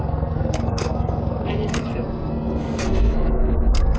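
Fireworks going off in the distance: sharp cracks a few times, and a deep rumble that swells louder over the last second. Beneath them runs a steady low hum like an idling engine.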